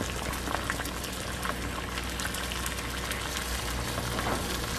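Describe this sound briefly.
Saucepan of water at a rolling boil, bubbling steadily with small pops.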